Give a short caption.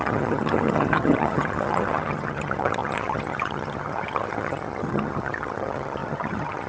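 Canoe paddles splashing and river water rushing along the hull.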